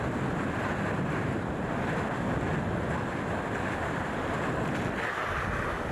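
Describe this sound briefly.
Water rushing and splashing along the hull of a Volvo Ocean 65 racing yacht sailing fast through waves, with wind buffeting the microphone.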